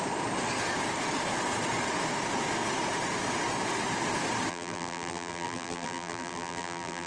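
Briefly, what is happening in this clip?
Steady jet cabin noise of a Boeing 737-800 in flight, engine and airflow noise heard from a window seat.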